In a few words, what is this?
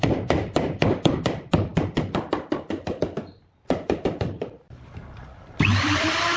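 mallet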